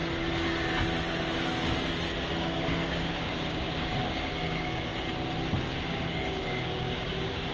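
Small wooden fishing boat's engine running steadily, over the wash of waves on the rocks. A single sharp knock about six seconds in.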